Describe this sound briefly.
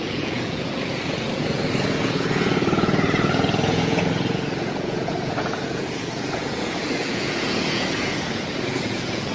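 Busy street traffic.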